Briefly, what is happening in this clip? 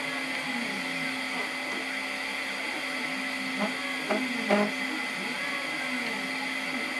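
CNC 3018 engraver's stepper motors whining in short rising and falling pitches as the laser head speeds up and slows down along the engraving paths, over the steady whir of the laser module's cooling fan.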